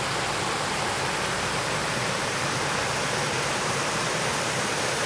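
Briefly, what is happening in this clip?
Creek water rushing steadily over rocks in small cascades.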